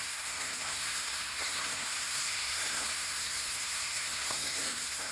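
Chicken pieces frying in spice paste and oil in a kadai over a wood fire, with a steady, even sizzle. This is the stage where the meat is browned in the cooked-down masala.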